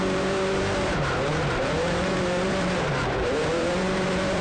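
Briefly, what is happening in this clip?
Off-road race car's engine heard loud from inside the cockpit while racing on a dirt track, over a constant rush of noise.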